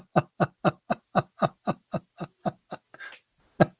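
A man laughing in a long run of short "ha" bursts, about four a second. He breaks for a breath about three seconds in, then starts again loudly.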